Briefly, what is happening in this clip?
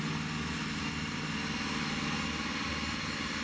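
An engine running at idle.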